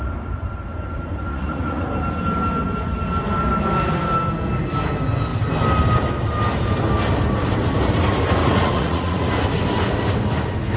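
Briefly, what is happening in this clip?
Twin-engine jet airliner climbing out just after takeoff, its engines at takeoff power: a loud roar that builds as it passes overhead, with a high fan whine sliding slowly down in pitch.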